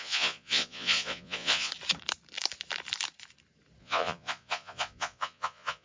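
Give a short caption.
Small plastic snack bags crinkling as they are handled, amid many short sharp clicks and taps from handling plastic packaging and a lidded plastic food container.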